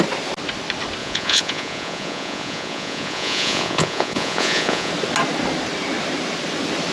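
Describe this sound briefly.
Hand ratchet and socket undoing the spindle bolts on a Land Cruiser 80 Series front axle: scattered sharp metal clicks and clinks.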